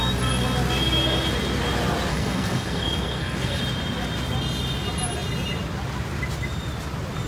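A vehicle engine runs close by with a steady low hum, under a crowd's mixed voices on a busy street.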